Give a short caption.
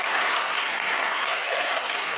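Audience applauding steadily: a dense patter of many hands clapping, with a few voices heard through it.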